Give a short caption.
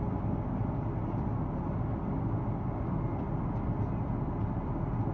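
Steady roar of an Airbus A330-300's Rolls-Royce Trent 700 turbofan engines and the rushing airflow of flight, heard inside the cabin from a window seat over the wing.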